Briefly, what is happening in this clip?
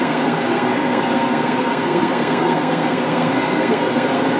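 Steady hum of a kitchen range hood fan: a constant hiss carrying several unchanging whining tones.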